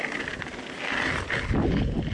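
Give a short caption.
Mountain bike rolling over a loose gravel trail: a steady crunch and rattle of tyres on gravel.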